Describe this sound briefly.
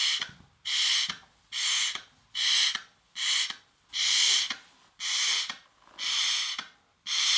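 Breaths blown into a 24-inch latex balloon to inflate it by mouth.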